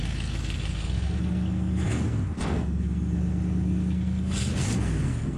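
1969 AMC Rebel's 290 V8 idling steadily. The engine note dips briefly twice, and a few sharp knocks come around the middle and near the end.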